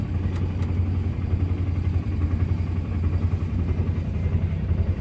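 Auto-rickshaw's single-cylinder engine running steadily while the vehicle drives, heard from inside the open passenger cabin: a low drone with a fast, even pulse.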